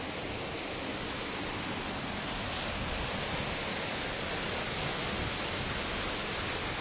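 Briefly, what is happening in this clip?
Waterfall spilling from a dam.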